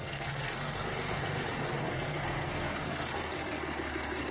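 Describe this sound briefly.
Deutz D8006 four-wheel-drive tractor's air-cooled six-cylinder diesel running as the tractor drives slowly around.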